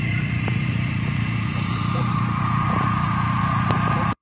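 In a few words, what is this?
generator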